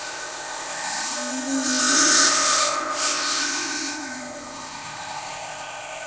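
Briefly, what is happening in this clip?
The electric motor and propeller of an RC paramotor in flight, a whine whose pitch follows the throttle.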